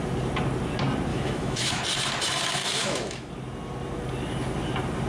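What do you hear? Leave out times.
Pneumatic impact wrench hammering in bursts, undoing bolts to split the tractor in half.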